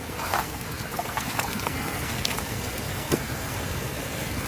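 Shallow stream water running steadily, with a hand splashing in it and a few light clicks and knocks.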